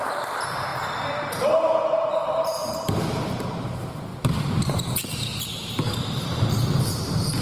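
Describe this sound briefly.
A basketball bouncing on a hardwood court during a game, with players' voices calling out, all echoing in a large sports hall.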